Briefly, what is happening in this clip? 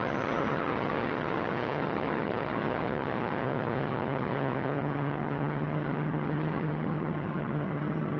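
Jet airplane flying past overhead.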